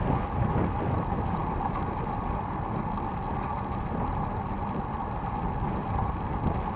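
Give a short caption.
City bike riding along a paved cycle path, heard from a handlebar-mounted camera.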